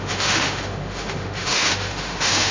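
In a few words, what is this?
paper napkin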